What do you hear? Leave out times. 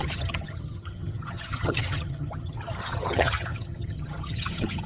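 Wind rumbling on the microphone, with scattered rustles and small splashes of shallow, muddy rice-field water.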